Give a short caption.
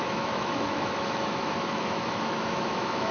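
Steady industrial plant machinery noise: an even drone with a few faint steady tones and no change in level.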